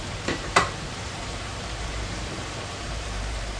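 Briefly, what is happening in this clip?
Chopped onion, carrot and minced meat frying in a nonstick pan, sizzling steadily as it is stirred with a silicone spatula.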